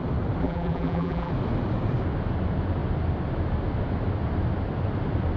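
Steady, unbroken rushing roar of river water pouring through the lock and dam, heaviest at the low end.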